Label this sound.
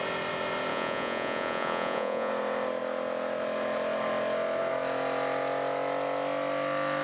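car engine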